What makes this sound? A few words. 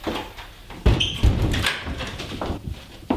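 door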